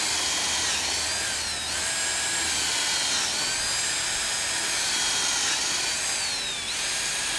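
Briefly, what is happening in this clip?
Cordless drill with a half-inch spawn bit boring holes into a shiitake log, its motor whine dipping and recovering as the bit bites into the wood.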